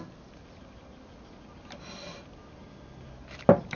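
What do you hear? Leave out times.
Beechwood toy timber truck being handled: hard wooden knocks and clacks as the crane arm and grapple are moved.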